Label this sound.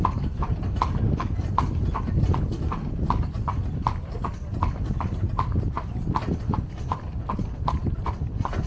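horse hooves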